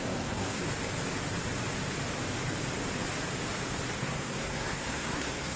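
Small waterfall rushing steadily over rocks into a churning pool. A faint piano note sounds at the start, and piano returns near the end.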